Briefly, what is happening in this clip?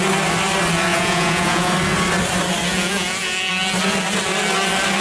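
Several shifter kart engines racing around the track, their overlapping engine notes rising and falling as the karts accelerate out of and brake into the corners, with a steady low drone underneath.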